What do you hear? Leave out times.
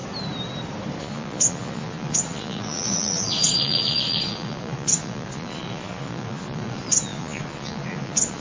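Birdsong.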